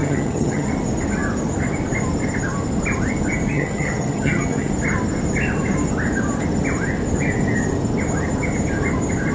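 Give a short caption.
A flock of birds chattering in many short, overlapping chirps over a steady low wash of distant waves breaking on rock, with a thin steady high-pitched tone throughout.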